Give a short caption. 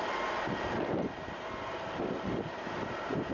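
Caterpillar D8N crawler dozer's diesel engine running under load, with its tracks clanking and knocking over broken rock.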